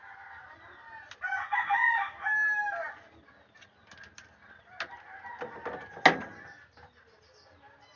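A rooster crows once, loudly, about one and a half seconds in, the call lasting a second and a half and dropping at the end. Later come a few sharp metallic clicks, the loudest a little past two-thirds through, from crimping pliers squeezing a ring terminal onto a wire.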